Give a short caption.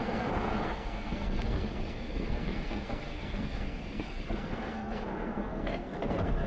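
A mountain bike riding fast down a dirt singletrack: a steady rush of tyre and rolling noise over the ground, broken by frequent knocks and rattles of the bike over bumps.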